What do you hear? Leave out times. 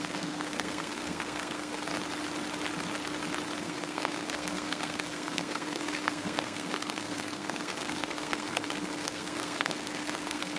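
Rain pattering steadily, many small drop hits, with a steady hum underneath.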